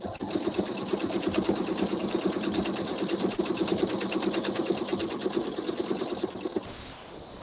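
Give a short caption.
Pfaff sewing machine stitching in free-motion quilting, its needle running in a rapid, steady chatter as the quilt is moved by hand.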